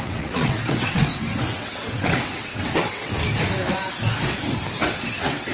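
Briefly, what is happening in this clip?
Radio-controlled 2wd short-course trucks racing on a carpet track: a steady rushing run of motors and tyres, broken by irregular knocks as the trucks land jumps and hit the course.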